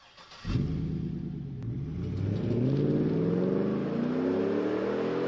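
A car engine accelerating hard. It comes in suddenly just under half a second in, and its pitch climbs over several seconds, with one short drop about one and a half seconds in.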